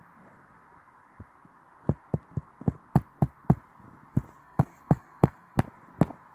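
A quick, uneven series of sharp taps, about three a second, starting about one and a half seconds in, over a faint steady hiss.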